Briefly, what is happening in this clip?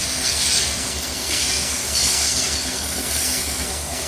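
Romanian CFR electric locomotive rolling slowly past, with a steady low hum from its electrical equipment.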